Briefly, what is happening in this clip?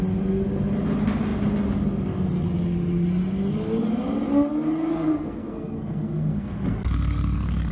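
Ferrari 812 Novitec N-Largo's V12 running at low revs in street traffic, its pitch slowly rising and falling as it moves off and eases.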